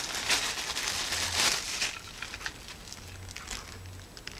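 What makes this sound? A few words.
plastic bag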